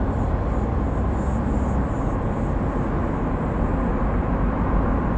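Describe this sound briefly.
A car driving along a road: steady tyre and engine rumble.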